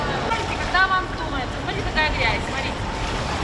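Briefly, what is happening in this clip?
Indoor swimming pool ambience: a steady wash of water and hall noise.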